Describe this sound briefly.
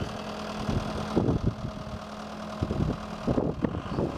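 John Deere 85F four-wheel-drive tractor's engine running.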